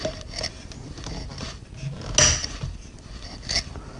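Metal lid of a water-putty tin being handled: light scrapes and small ticks of thin metal, with one sharp click a little past halfway and a smaller one near the end.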